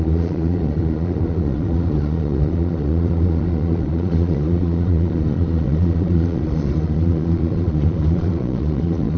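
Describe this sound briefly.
Airbus A321 cabin noise during a night takeoff roll and climb-out.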